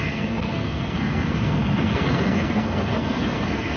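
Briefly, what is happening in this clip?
Double-stack container freight cars rolling steadily past on the rails, a continuous heavy rumble of wheels on track.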